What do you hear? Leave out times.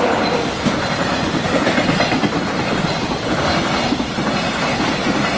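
Long JR Freight container train passing at speed over a level crossing: a dense rumble of steel wheels on rail with rhythmic clickety-clack over the rail joints.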